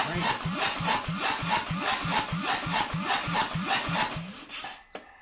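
Harley-Davidson Milwaukee-Eight V-twin turning over on the electric starter, with even rasping strokes about four a second. The fuel pump is unplugged, so this is the fuel system being purged of pressure before the fuel line comes off. The strokes weaken and die away about a second before the end.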